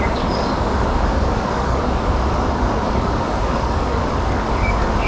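Steady low outdoor background rumble, with a few faint short high chirps near the start and again near the end.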